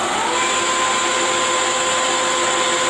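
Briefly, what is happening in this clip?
Metal lathe starting up.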